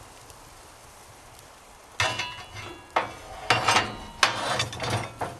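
A quick run of clattering knocks with a metallic ring, starting a little under halfway through and cutting off abruptly near the end.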